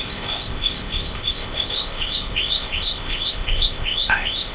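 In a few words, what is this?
bird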